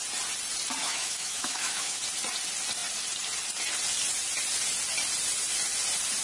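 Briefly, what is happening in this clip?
Freshly added chopped onion sizzling in hot oil in a metal kadhai, a steady frying hiss, with a spatula scraping and knocking against the pan as it is stirred.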